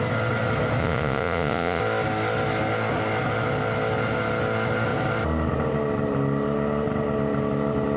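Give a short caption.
Portable fire pump's engine running steadily under load while it sucks water from a pool through a floating strainer.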